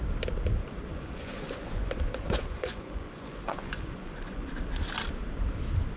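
Handling a bowl of noodles while eating: a few sharp clicks and taps, the two loudest close together near the middle, over a steady low rumble.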